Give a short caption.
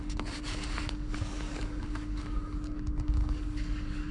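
A steady electrical hum on one pitch.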